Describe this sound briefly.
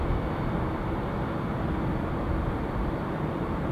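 Pratt & Whitney PW2040 turbofan engines of a USAF VC-32A (Boeing 757-200) running at taxi power: a steady low rumble with a constant hum.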